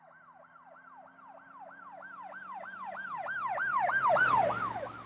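Emergency vehicle siren in a fast yelp, about three sweeps a second, over a low engine hum. It grows louder to a peak about four seconds in, then begins to fade as the vehicle passes by.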